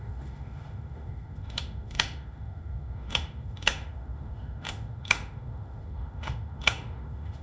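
Pull-chain light switch on a 2002 Hampton Bay Jericho II ceiling fan being worked by hand. It clicks in four pairs: a click on the pull and another on the release, about half a second apart, with the pairs roughly a second and a half apart. This is the fan's original 3-way light switch, which the owner says failed on the two-light setting, turning off when the chain was let go.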